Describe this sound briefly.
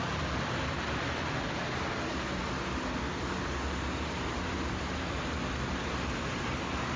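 Paint booth air equipment running with a steady low rumble.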